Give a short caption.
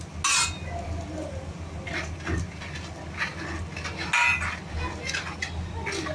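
Metal spoon clinking and scraping against a plain (not non-stick) roti griddle while oil is spread round the edges of a dosa: a handful of irregular light clinks and scrapes.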